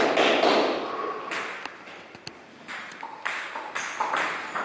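Table tennis ball clicking off the bats and the table, in a string of irregularly spaced hits. A few single clicks come first, then a quieter spell, and a rally starts about three seconds in.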